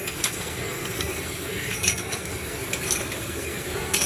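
Handheld gas torch burning with a steady rushing noise, broken by several sharp clinks: two in quick succession near the start, then others about two, three and four seconds in.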